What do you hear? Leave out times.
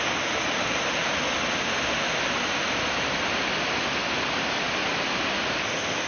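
A waterfall's water rushing, a loud, steady roar of falling water.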